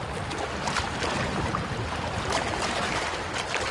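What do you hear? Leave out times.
A fast-flowing river rushing past as a steady wash of water noise, with occasional small splashes.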